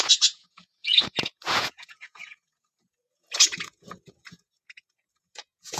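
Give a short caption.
A flock of budgerigars chattering.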